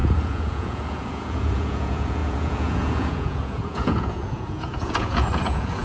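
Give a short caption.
A Mack LEU garbage truck's diesel engine running and revving under load, with repeated metal clanks and bangs as the Curotto-Can arm lifts and dumps carts.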